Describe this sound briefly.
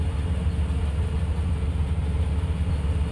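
Small wooden boat's engine running steadily, a loud, even low drone.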